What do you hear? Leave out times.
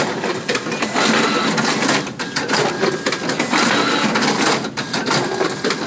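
Neopost DS-35 folder inserter running, feeding, folding and inserting checks into envelopes and sealing them.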